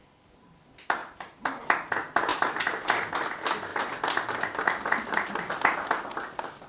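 Audience applauding, starting about a second in and thinning out near the end.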